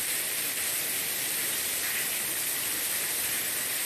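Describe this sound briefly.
Heavy rain pouring steadily onto stone paving and gravel, a dense, even hiss.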